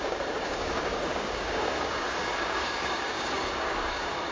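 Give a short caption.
VIA Rail passenger train, led by a GE P42DC diesel locomotive, passing.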